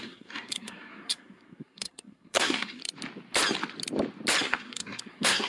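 Black powder percussion revolver firing a blank with one sharp, loud report. Short clicks of the hammer being cocked follow, then several more loud pops about a second apart.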